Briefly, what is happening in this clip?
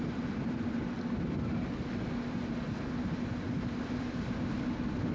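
Low, steady boat engine rumble with wind gusting on the microphone.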